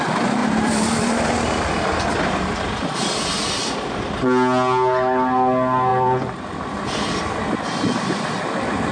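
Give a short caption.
Heavy trucks' diesel engines running as the trucks drive slowly past.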